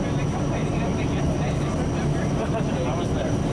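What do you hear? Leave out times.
Steady drone inside the cabin of a 2003 New Flyer DE40LF diesel-electric hybrid bus, its Cummins ISB diesel engine and Allison EP40 hybrid drive running at a constant low pitch with a thin, steady high tone above it.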